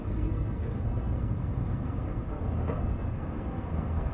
neoscenes: back to Courthouse Square